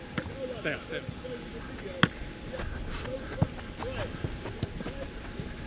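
Footballs being struck during goalkeeper drills: sharp thuds, the two clearest about two and three and a half seconds in, with lighter knocks between, over faint distant voices.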